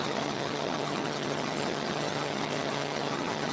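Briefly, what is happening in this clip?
Belt-driven cotton-fluffing (carding) machine running.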